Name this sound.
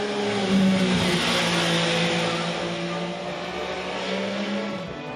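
motorcycle engine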